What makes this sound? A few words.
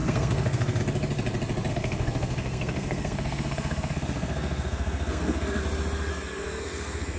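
vehicle engine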